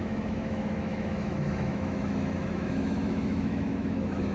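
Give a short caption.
Volvo EC700B excavator's big six-cylinder diesel engine running steadily under hydraulic load, with a deep hum that rises and falls slightly in pitch as it works.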